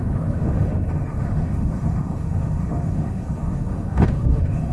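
Steady low road and engine rumble heard inside a moving car's cabin, with a brief knock about four seconds in.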